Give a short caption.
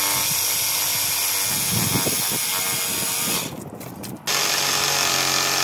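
Power saw running steadily as it cuts through an old wooden fence pole.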